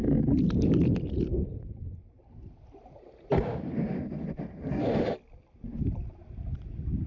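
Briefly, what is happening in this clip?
Shallow seawater heard underwater: muffled churning and rumbling surges of water moving over the sand, with scraping.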